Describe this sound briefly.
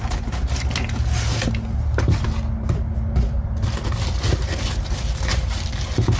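Cardboard tool box and its cardboard insert being handled and pulled apart, with rustling and crinkling of packaging and many small clicks.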